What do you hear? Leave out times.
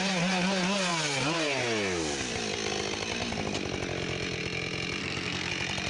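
Husqvarna 572XP two-stroke chainsaw.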